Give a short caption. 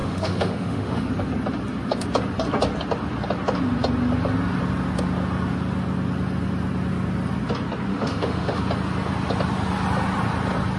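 CAT 302.7D mini excavator's diesel engine running steadily while the boom and arm are worked hydraulically.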